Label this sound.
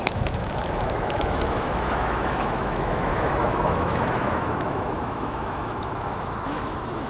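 street traffic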